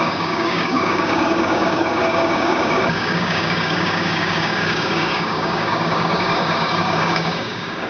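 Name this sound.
drill press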